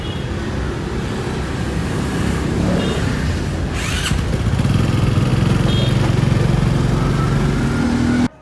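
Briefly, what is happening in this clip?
Small motorbike pulling a sidecar vendor cart rides off.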